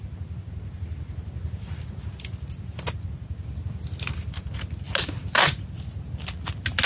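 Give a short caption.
Plastic tape being pulled off a roll and wound around a tree's root ball, in about eight short tearing pulls.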